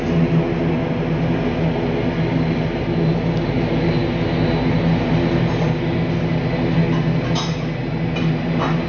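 Twin Pratt & Whitney PW127 turboprop engines of an ATR 72-500 running at taxi power, a steady drone with a low pitched propeller tone and its overtones. A couple of faint clicks come near the end.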